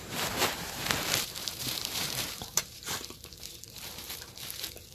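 Soft, irregular rustling of a picture book's pages being handled and turned, with a few light clicks.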